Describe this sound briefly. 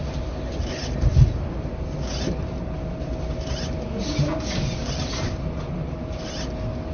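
LEGO SPIKE Prime motor driving a gear train that swings a pendulum-ride boat back and forth.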